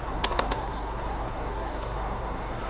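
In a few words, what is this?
outdoor ambience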